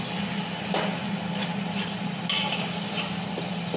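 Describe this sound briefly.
Wooden spoon stirring and scraping chicken pieces being sautéed in a stainless steel stockpot, with irregular knocks of the spoon against the pot over a faint sizzle. A steady low hum runs underneath.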